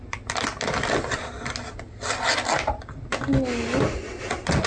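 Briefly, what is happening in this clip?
Plastic toy packaging and blister-wrapped blind-box packs rustling and crinkling as they are rummaged through in a plastic tub, in irregular crackles.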